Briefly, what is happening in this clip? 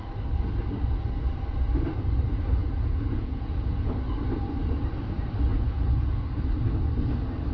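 Electric commuter train running along the line, heard from inside the driver's cab.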